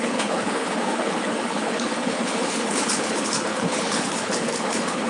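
A crisp panipuri shell crunching as it is bitten and chewed: a run of fine crackles starting about one and a half seconds in, over a steady background hiss.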